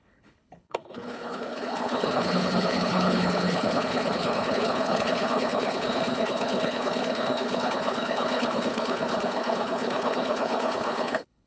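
Sewing machine stitching a seam in fabric. After a click about a second in, it runs up to speed and holds a steady, fast needle rhythm, then stops abruptly near the end.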